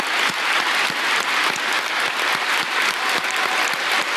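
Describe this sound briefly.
Large crowd applauding, steady sustained clapping.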